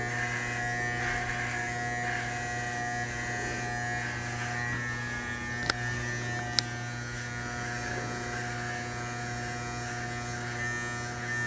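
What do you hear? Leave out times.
Electric hair clippers running with a steady, unbroken buzz as they shave a head down to bald.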